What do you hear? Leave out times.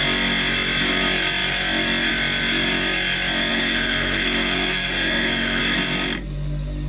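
Steel chisel being ground on the spinning wheel of a NuTools bench grinder.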